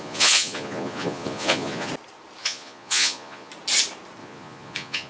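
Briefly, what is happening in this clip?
Sharp metallic clicks and clinks from hand tools, a socket on an extension and a ratchet, being set on and turned on bolts in the bottom end of a Honda K24A engine block. They come at irregular intervals.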